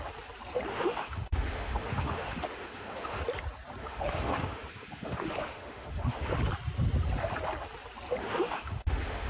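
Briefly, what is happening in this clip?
Bare feet wading through ankle-deep shallow sea water, sloshing and splashing with each step in a steady walking rhythm, with wind rumbling on the microphone.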